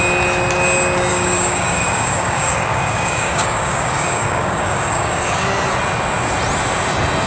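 A distant aircraft motor droning steadily over outdoor background noise, with faint steady tones that fade out about one and a half seconds in.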